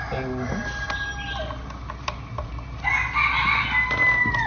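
A rooster crowing: one long drawn-out call starting about three seconds in, its pitch falling away at the end, with fainter calls before it.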